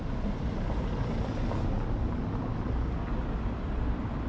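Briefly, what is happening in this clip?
Outdoor town-street ambience picked up by a walking action camera.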